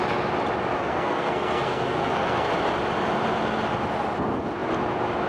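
Engine running with a steady drone and a constant low hum, with a single knock about four and a half seconds in.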